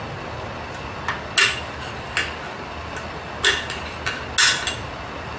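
Sharp metallic clicks, about six, two of them louder, as a screwdriver works a steel retaining clip into its groove in a motorcycle fork tube, holding the new fork seal in place.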